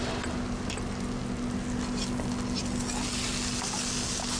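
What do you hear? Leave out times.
Food frying and sizzling in a wok as it is stirred, with scattered light clicks.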